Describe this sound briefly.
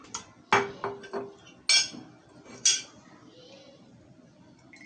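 Iced lemonade poured from a glass jug into a drinking glass over ice cubes, with scattered small clinks of ice and glass.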